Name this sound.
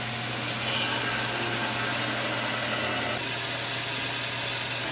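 belt sander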